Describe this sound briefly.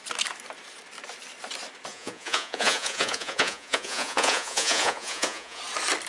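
A cardboard presentation box being opened and handled, and its clear plastic insert pulled out.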